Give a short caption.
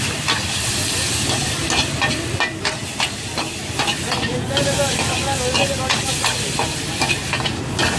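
Noodles being stir-fried in a wok over a high flame: a steel ladle clanks and scrapes against the wok many times, irregularly, over steady sizzling.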